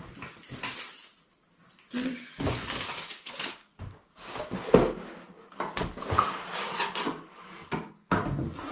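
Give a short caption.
Cardboard laptop packaging and paper leaflets being handled: a string of irregular rustles, scrapes and light knocks as the box is reached into and a paper manual is pulled out.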